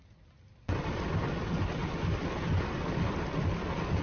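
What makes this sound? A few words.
rain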